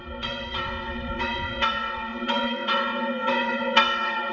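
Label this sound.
church bell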